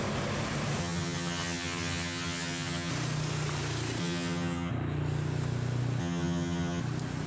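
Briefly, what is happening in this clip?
Heavy rain falling steadily.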